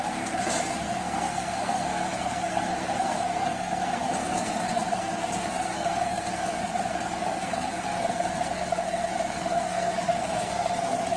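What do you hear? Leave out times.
Compact tractor engine running steadily at an even pitch as the tractor moves slowly.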